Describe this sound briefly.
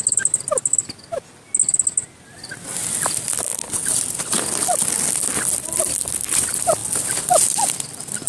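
Grey francolin foraging on the ground close by.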